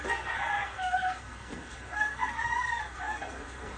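A rooster crowing: a few short notes, then a longer note that rises and falls.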